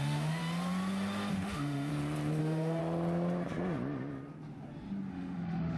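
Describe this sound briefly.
Mitsubishi Lancer Evolution rally cars' engines revving hard as they pass at speed, the pitch climbing and dropping again and again through gear changes, with some tyre squeal.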